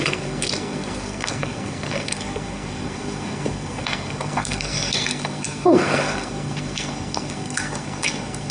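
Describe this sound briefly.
A person chewing and biting pork adobo and sweet potato close to the microphone, heard as scattered small mouth clicks and smacks throughout. A faint steady hum runs underneath.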